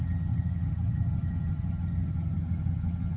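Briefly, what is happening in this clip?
LS2 V8 crate engine in a 1967 Camaro idling steadily.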